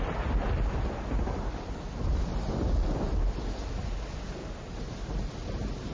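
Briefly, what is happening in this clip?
Steady rain.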